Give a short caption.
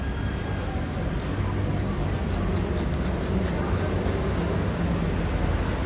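Road traffic noise.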